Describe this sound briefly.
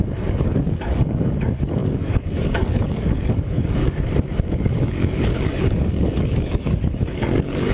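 Wind buffeting the microphone of a mountain bike's onboard camera while the bike rides fast over a rough dirt forest track, with steady tyre rumble and now and then a short clatter from a bump.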